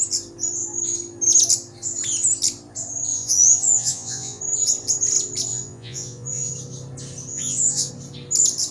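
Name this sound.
hanging parrot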